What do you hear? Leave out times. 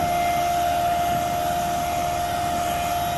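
BOMAG BW 211 single-drum padfoot roller running with a steady diesel drone and a high steady hum.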